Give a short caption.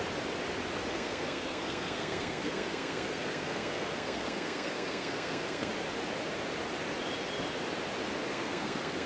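Steady rush of running water from a stream.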